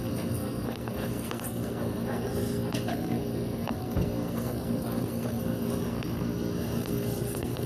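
A steady low mechanical hum, with scattered light clicks and taps close to the microphone as puppies scuffle and are handled.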